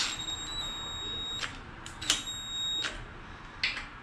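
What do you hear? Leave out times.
Cordless drill with a socket extension running bolts into an engine housing.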